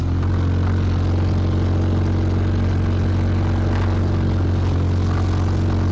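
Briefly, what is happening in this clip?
Side-by-side UTV engine running loud and steady while driving across a field.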